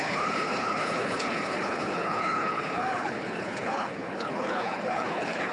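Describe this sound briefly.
Roller coaster train running on its track with a steady, heavy rumble, while the riders scream several times in long held cries.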